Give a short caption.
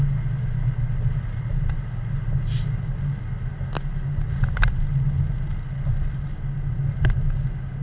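A car driving on a wet road, heard from inside the cabin: a steady low drone of engine and tyres, with scattered faint ticks.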